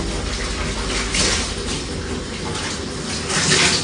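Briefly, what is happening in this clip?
Water splashing in a kitchen sink as gloved hands wash under the tap, in a few short splashes.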